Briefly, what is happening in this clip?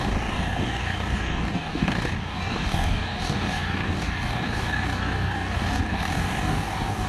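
Swaraj diesel tractor engines running steadily under heavy load, hauling a sand-loaded trolley through mud and water.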